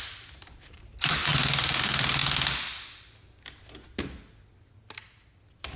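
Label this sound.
impact wrench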